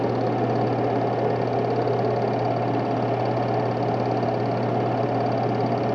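Projector running: a steady mechanical whir with a fast, even ticking over a constant low hum.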